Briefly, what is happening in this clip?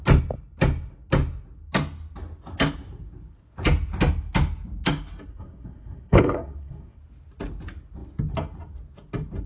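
Hammer knocking on a wooden framing post.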